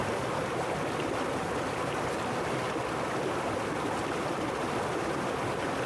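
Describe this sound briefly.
A partly iced-over creek rushing steadily over rocks and around shelves of ice.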